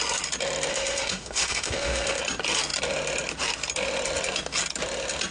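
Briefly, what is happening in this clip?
Rotary dial of an antique-style candlestick telephone being dialed.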